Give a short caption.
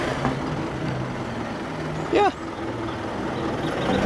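A box lorry's engine running at close range.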